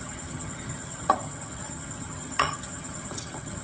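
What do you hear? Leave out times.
Stiff potato dough being kneaded by hand in a glass bowl, with about seven sharp, irregular knocks and clinks against the glass, some in quick pairs. A faint steady high-pitched whine runs underneath.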